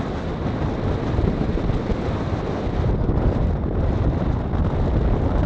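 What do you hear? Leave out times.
Wind buffeting the microphone of a camera mounted outside a moving car, over the rumble of tyres on rough, cracked asphalt.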